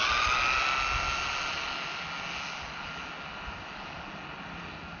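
Electric motor and drivetrain of an RC drift truck whining at its top speed of about 20 mph. The high whine rises slightly at first, then holds its pitch and fades over about three seconds as the truck runs off into the distance.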